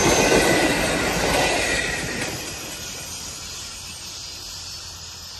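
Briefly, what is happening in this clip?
VIA Rail passenger train's cars rolling past over a level crossing: a rumble and clatter of wheels on the rails, with a thin steady high wheel squeal.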